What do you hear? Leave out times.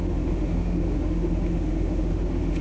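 A car engine idling, a steady low rumble heard inside the cabin.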